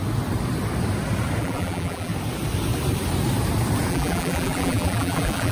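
Rushing water of a small rocky cascade: a steady hiss that grows a little louder toward the end.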